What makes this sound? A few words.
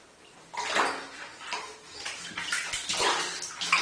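bath water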